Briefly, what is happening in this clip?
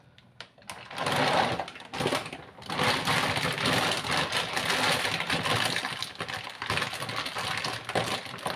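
Pedigree dry dog kibble pouring from its bag into a glass jar: a dense rattling clatter of pellets on glass, in two long pours with a short lull between them.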